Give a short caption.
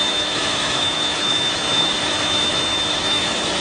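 ABW VGS 70 high-pressure washer running steadily: a constant high whine with the hiss of its water jet spraying a scooter's bodywork.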